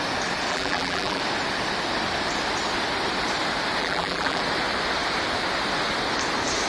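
Steady woodland ambience: an even, continuous rushing noise with no clear footsteps or other distinct events.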